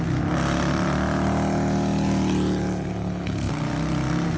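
Motorcycle engine revving, with the revs sagging about halfway through before holding again.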